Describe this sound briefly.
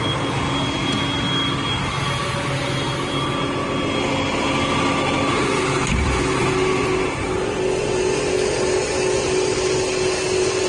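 John Deere 7R 310 tractor running steadily at a standstill, heard from outside the cab, with a steady hum.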